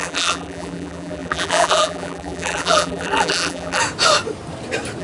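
A distressed woman's short, breathy gasps and whimpering cries, about half a dozen of them, each under half a second.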